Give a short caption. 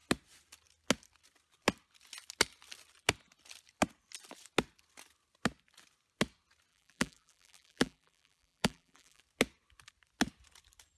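Homemade fixed-blade knife chopping into a dead log.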